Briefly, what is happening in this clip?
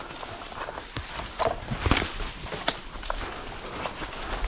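Hunting dogs barking as they hold a young wild boar at bay, amid repeated crashing and snapping of branches and leaves as someone forces a way through dense undergrowth.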